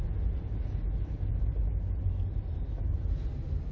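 A car driving along a road, a steady low engine and road rumble.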